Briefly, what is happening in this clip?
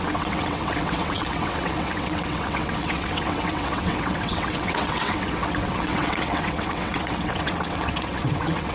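A pot of pork mechado stew simmering with a steady bubbling.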